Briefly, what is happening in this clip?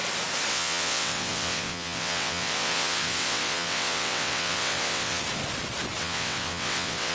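Hurricane wind and driving rain, a loud, steady rush with wind buffeting the microphone.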